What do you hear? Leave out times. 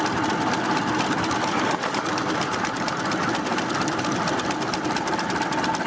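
Coal-fired live-steam miniature Mogul locomotive running at speed, heard from on board: a fast, even mechanical clatter of exhaust beat and wheels on the rails that holds steady throughout, as it builds momentum for a gradient.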